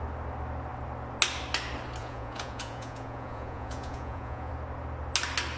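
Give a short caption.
Click-type torque wrench tightening the bolts on a high-voltage cable termination's metal top cap: sharp metallic clicks, the wrench breaking at its set torque.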